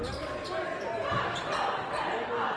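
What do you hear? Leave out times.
Basketball dribbled on a hardwood gym floor, with repeated bounces, over the continuous chatter and shouts of a crowd echoing in a large gymnasium.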